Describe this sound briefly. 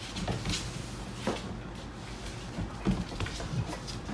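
Broom bristles swishing and rubbing across a laminate floor, with irregular light knocks and clicks as a puppy scrabbles on the floor and pounces on the broom head. A steady low hum runs underneath.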